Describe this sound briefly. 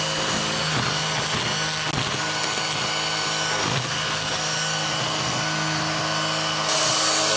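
String trimmer running at full speed, its line whipping and cutting through weeds, with many short strikes against the ground and stems.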